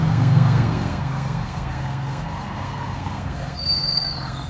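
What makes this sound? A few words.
whiteboard wiping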